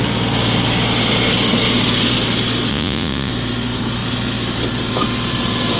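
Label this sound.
tractor engine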